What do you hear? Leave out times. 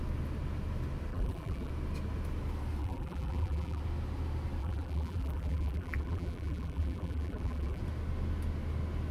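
Car idling, heard from inside the closed cabin with the air conditioning running.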